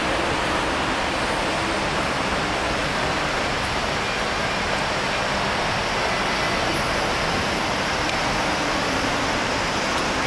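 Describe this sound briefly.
Steady, even rushing noise with no distinct events, at the same level throughout.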